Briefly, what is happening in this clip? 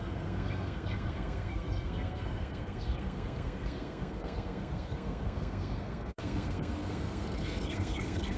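Metro suburban electric train running through the station: a steady rumble and hum.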